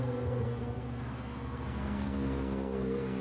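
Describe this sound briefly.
Tuned Volkswagen hatchbacks accelerating past one after another, their engines revving up and dropping back between gear changes.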